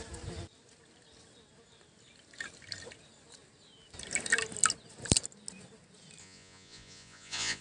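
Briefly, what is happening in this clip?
Hands washing meat in a metal pan of water.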